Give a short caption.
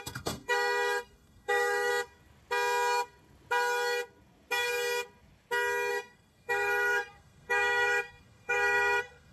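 Car horn sounding in a car-alarm pattern.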